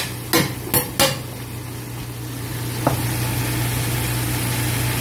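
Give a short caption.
Kale and onions frying in a stainless steel sauté pan while a utensil stirs them.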